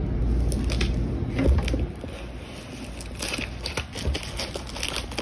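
Small clicks and crinkling from fingers working cured resin pieces out of a flexible silicone mold, after a low rumble of handling noise with a thump in the first two seconds.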